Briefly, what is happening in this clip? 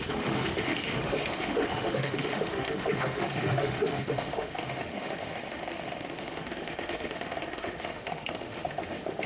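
Aquarium return line back-siphoning after the return pump is switched off.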